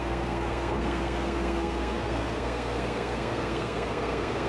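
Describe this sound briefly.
Street traffic ambience: a steady low rumble of idling trucks and passing road vehicles.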